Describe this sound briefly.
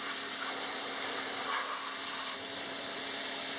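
Pressure washer spraying water against an off-road vehicle's underbody and suspension.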